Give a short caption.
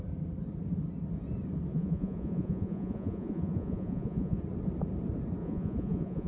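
Airbus A320's IAE V2500 turbofan engines spooling up to takeoff thrust, heard from inside the cabin over the wing.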